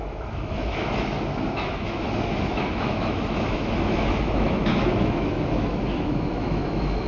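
A Paris Métro MF77 train on steel wheels approaching through the tunnel and running into the station: a rumble of wheels on rail that grows steadily louder, with a few sharp clacks over rail joints. A high steady whine comes in near the end as the train passes.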